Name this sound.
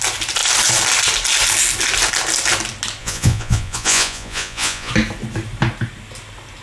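card pack wrapper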